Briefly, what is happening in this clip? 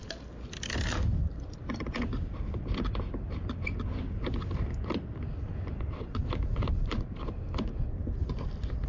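Scattered clicks, knocks and scrapes of plastic and metal hose fittings being handled and threaded onto the outlet of a Greenworks electric pressure washer.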